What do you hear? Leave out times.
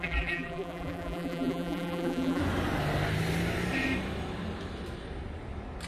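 City street traffic with a steady low hum of running and idling car engines.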